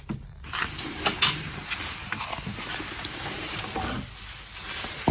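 A cat moving about behind a curtain: a few clicks, then soft rustling with scattered ticks for a few seconds, and a sharp knock near the end.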